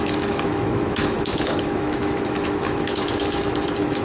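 Typing on a laptop keyboard: scattered key clicks, with a quick flurry about three seconds in, over a steady hum.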